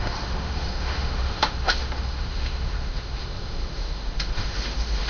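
Chickens clucking on and off: a pair of short calls about one and a half seconds in and another near the end, over a steady low rumble.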